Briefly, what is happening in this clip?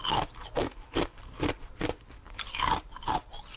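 Ice cubes being bitten and chewed close to the microphone.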